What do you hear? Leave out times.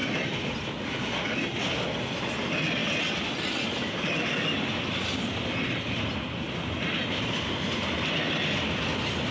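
Double-stack intermodal container train rolling past: steel wheels running on the rails of the passing well cars, a loud, steady rolling noise.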